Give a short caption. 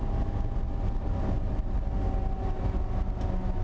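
Race-prepared Mazda Miata's four-cylinder engine running hard at a fairly steady pitch, heard from inside the stripped, roll-caged cockpit along with road noise.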